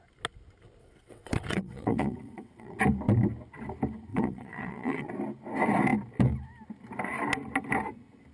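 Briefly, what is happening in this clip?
Knocks, bumps and rubbing from a small action camera being handled and set down, with sharp clicks.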